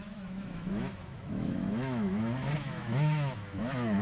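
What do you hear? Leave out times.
Several youth dirt bike engines revving up and easing off as the bikes ride through a muddy turn, their sounds overlapping.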